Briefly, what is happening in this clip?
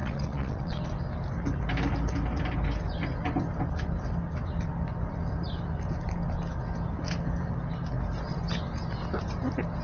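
Backyard hens pecking at scattered food close to the microphone: many quick, sharp taps of beaks on the ground, with occasional clucks. A steady low hum runs underneath.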